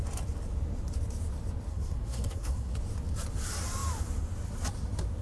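A plastic shipping tube being handled and a rolled diamond-painting canvas worked out of it: scattered clicks and light scrapes, with a longer rustling slide about three and a half seconds in, over a steady low hum.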